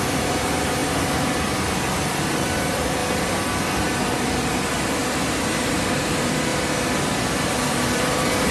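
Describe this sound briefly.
TCM horizontal hydraulic baler running.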